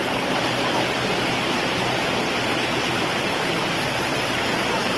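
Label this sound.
river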